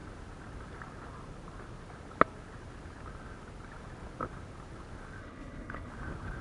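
Kayak paddle knocking against the hull: one sharp knock about two and a half seconds in and a softer one about two seconds later. A faint steady high hum runs in the background.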